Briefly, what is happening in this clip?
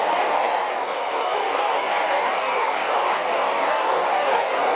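Hurricane ultralight aircraft in steady cruise flight: the continuous drone of its pusher engine and propeller mixed with rushing wind, holding an even level throughout.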